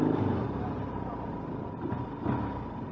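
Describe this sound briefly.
Motorcycle engines running in slow traffic.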